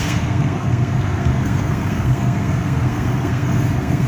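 Steady low mechanical hum with a constant rushing noise underneath, unchanging throughout.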